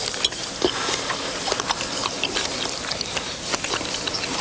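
Two people eating: forks clicking against china plates, with faint chewing. The sound is a loose scatter of small ticks and soft mouth noises, with no single loud event.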